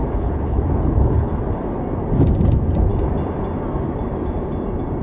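Steady road and engine rumble inside a moving car's cabin. From about three seconds in, faint regular ringing from a railroad grade-crossing bell.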